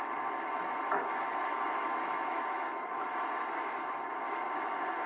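Steady hiss with a faint hum from a television soundtrack, heard through the set's speaker, with no speech.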